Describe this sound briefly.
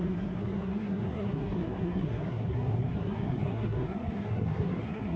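Tofaş Doğan's four-cylinder engine running at steady revs, heard from inside the cabin, with a constant drone and heavy road and wind noise as the car cruises at speed.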